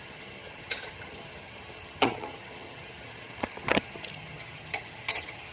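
Papad frying in a wok of hot oil: a faint steady hiss, with a handful of sharp clicks and taps from the metal spoon and the oil. The loudest clicks come a little past two seconds and just after five seconds in.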